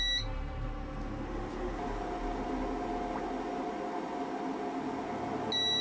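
Phrozen Sonic Mighty 4K resin 3D printer: a short touchscreen beep at the start, then the Z-axis motor humming steadily as the build plate lowers toward the resin vat, with a steady whine coming in about two seconds in. Two more short beeps come near the end.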